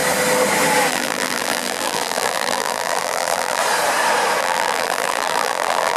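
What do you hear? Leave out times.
A Class 88 locomotive hauling a container freight train passes at speed.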